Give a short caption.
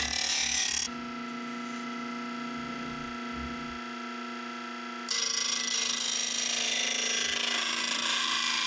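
Small benchtop belt sander running with a steady motor hum, and loud rasping whenever the edge of a template is pressed against the belt.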